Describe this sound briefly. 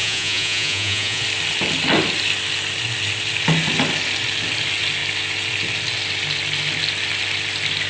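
Squid pieces sizzling in hot oil in a non-stick frying pan.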